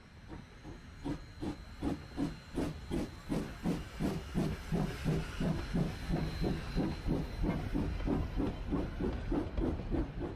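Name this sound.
steam locomotive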